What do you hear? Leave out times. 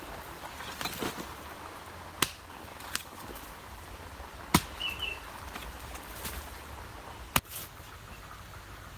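Hoe chopping into clay soil.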